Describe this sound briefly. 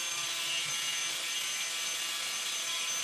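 Electric angle grinder running at a steady high whine while cutting or grinding, with the pitch sagging briefly under load a couple of times.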